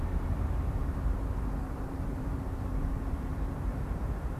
Ulica heroja Jevtiča, Maribor, Slovenia - corners for one minute
one minute for this corner: ulica heroja Jevtiča 4
20 August 2012, ~20:00